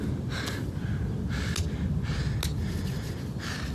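A man breathing hard between push-ups, a few soft breaths. Two sharp clicks about a second apart come near the middle, over a steady low rumble.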